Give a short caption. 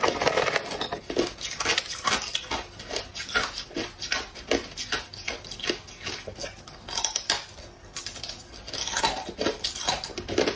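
Hard ice being bitten and crunched, close up: a dense, continuous run of sharp cracks and crunches, with chunks of ice clinking together as they are handled.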